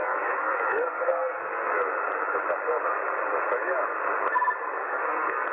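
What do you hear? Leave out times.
Weak single-sideband voice of a distant CB station on channel 27 coming through a Yaesu FT-450 transceiver, half buried in steady band hiss and squeezed into a narrow, tinny passband; the signal is weak.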